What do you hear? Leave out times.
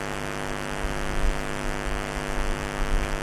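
Steady electrical mains hum with a buzz of many overtones, broken by a few dull low thumps.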